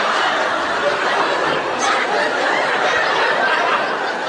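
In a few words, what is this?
audience laughter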